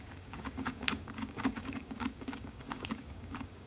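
A cat clawing and batting at a sisal-rope cactus scratching post and its tethered ball: an irregular run of scratchy clicks and taps, a few a second, starting about half a second in.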